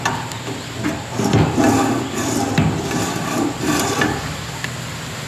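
Handling noise from a homemade metal satellite dish mount being shifted by hand at its focal-length adjustment: a few light knocks, about one a second, with rubbing in between.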